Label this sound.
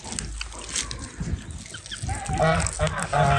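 poultry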